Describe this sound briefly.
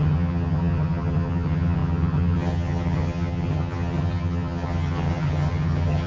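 Narrowboat engine running steadily inside a brick canal tunnel, a low hum over a noisy wash.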